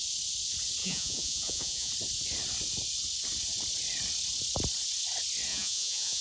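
Scuffling footsteps and a pit bull's paws on dirt and grass as the dog jumps at a man, with a few light knocks and one sharper thump about four and a half seconds in, over a steady high hiss of insects.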